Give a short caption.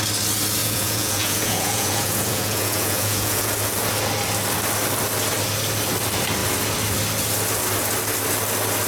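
Water spraying from a handheld shower sprayer onto a lathered dog's coat and the stainless steel tub, rinsing off shampoo.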